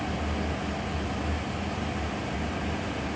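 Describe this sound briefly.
A steady mechanical hum with an even hiss, like a fan running, unchanged throughout.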